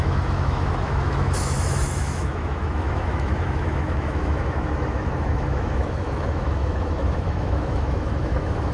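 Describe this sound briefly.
Diesel engine of a heavy tri-axle rotator wrecker running steadily as the truck pulls away.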